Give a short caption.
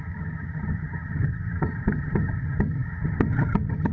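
DN iceboat sailing over the ice: the steel runners and hull make a steady, heavy low rumble, scattered with sharp clicks and a few short hisses.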